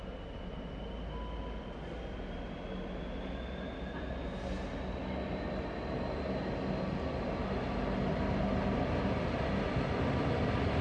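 Freightliner Class 66 diesel locomotive with its freight train approaching through the station, its two-stroke diesel rumbling and growing steadily louder as it nears. A thin high whine rises slowly in pitch over it.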